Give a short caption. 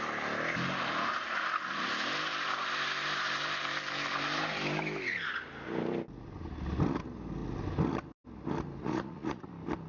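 Mercedes-Benz CLS 63 AMG's twin-turbo V8 held at high revs while the car drifts.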